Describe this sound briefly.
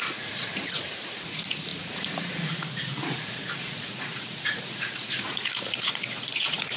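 Toy poodle biting and chewing pieces of raw carrot: irregular sharp crunches that come in bouts with short pauses between them.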